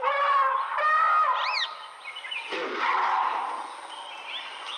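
A series of high-pitched animal calls: wavering, pitched cries in the first second or so, then a quick rising whistle-like call, with a short dull noise about three seconds in and small chirps near the end.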